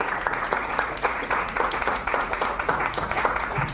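Audience applauding, a dense patter of many hands clapping that begins to die away near the end.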